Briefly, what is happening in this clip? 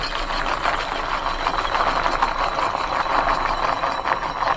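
Homemade V-type electromagnetic engine model of ice-cream sticks and copper coils, running on 12 V DC and turning a disc propeller through its shafts and reduction gear, with a fast, even mechanical rattle.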